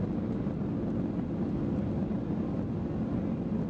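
Steady, deep cabin noise of a Boeing 737-900ER rolling on the ground, heard from a window seat beside its CFM56-7B engine.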